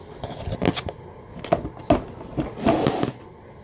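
Hard plastic parts of a hooded hair dryer clicking and knocking as they are handled and fitted together: several irregular sharp clicks, a short rustle about two and a half seconds in, and a last knock near the end.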